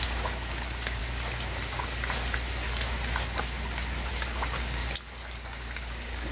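Heavy rain falling steadily, a dense rush with scattered small drips and clicks, over the splashes and light knocks of plastic dishes being scrubbed in a basin of water. Near the end the low rush drops suddenly and the rain sounds lighter.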